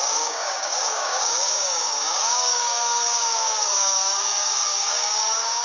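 Ferrari 312 B3 racing car's 3-litre flat-12 engine being blipped, its pitch swinging up and down about once a second. From about halfway it holds fairly steady revs, drifting slightly lower.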